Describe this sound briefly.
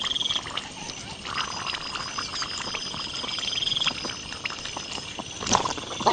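Trail-camera night ambience.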